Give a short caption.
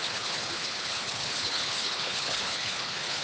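Heavy typhoon rain pouring steadily onto a street and rooftops, an even hiss that does not let up.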